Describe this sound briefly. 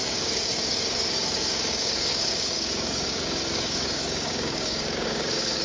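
Stone-cutting saw with an electric motor running while cutting granite: a loud, steady, high grinding hiss over a lower machine hum.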